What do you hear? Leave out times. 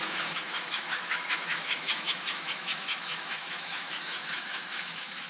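American Flyer 302 AC S-gauge toy train running on its track: a fast, steady clatter of wheels and motor with a faint steady hum.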